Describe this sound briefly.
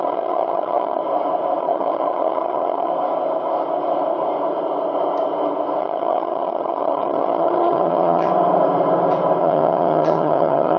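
Gauge 0 model of a DB V100 diesel locomotive running along the track, a steady scraping, rattling run of wheels and drive.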